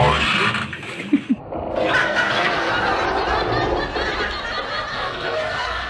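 Several people laughing and snickering, with a dull low bump at the start and another near the end.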